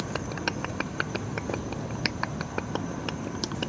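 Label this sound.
insect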